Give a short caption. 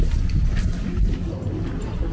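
Footsteps on wet pavement, a steady run of short steps, over a low city rumble with indistinct chatter from passers-by.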